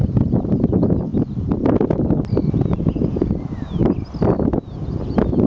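Footsteps walking across grass, an irregular run of rustles and soft thuds, with a few faint bird chirps in the middle.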